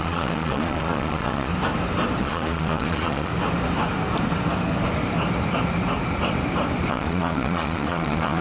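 Train running over the tracks: a steady rumble with regular clicks of wheels passing over rail joints and pointwork.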